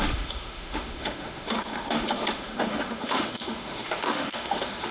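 Screwdriver driving a bolt into the plastic back housing of an Epson L120 printer: a string of irregular, sharp clicks and taps.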